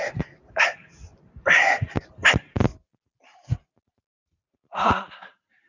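A man breathing hard after jump-squat exercise, a quick run of heavy, noisy exhalations in the first three seconds and another about five seconds in, with low thuds of feet landing on the gym floor among them.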